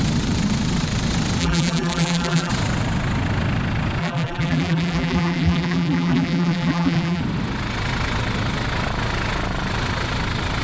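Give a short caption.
Helicopter in flight heard from inside the cabin: a loud, steady rotor and engine rumble.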